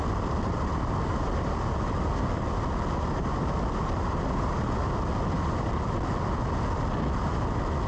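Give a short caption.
Cessna 172 in flight: a steady, unchanging noise of engine, propeller and rushing air.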